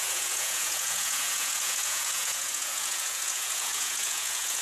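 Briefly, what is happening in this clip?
KATO N-gauge 185 series model trains running on layout track: a steady, high-pitched whir of the motor and small wheels rolling on the rails.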